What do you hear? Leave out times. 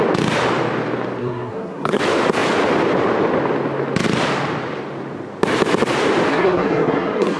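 Cake fireworks firing shot after shot: sharp launch reports with bursting bangs overhead.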